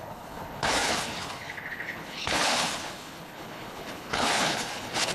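Three hard kicks land on a banana plant's soft, fibrous trunk, each one a sharp thud with a short rustle of the plant's leaves dying away after it. The kicks come about one and three quarter seconds apart.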